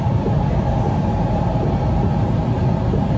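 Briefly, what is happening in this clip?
Washington Metro subway train running at speed, heard from inside the passenger car: a steady low rumble of the car rolling on the rails.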